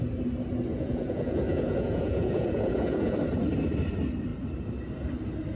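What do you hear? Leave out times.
Metra bi-level commuter train passing close by, its wheels and cars rumbling and clattering on the rails.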